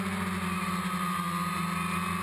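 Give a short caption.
DJI Phantom quadcopter's motors and propellers whining steadily, heard through a GoPro's waterproof housing.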